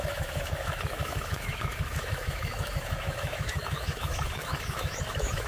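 Water trickling and pouring into a flooded armadillo burrow, a steady gurgling flow, with a low fluttering rumble underneath.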